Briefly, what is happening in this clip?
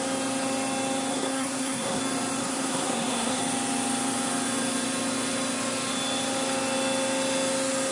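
Steady machinery hum.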